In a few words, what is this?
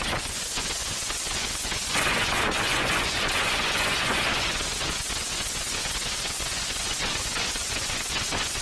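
crackling noise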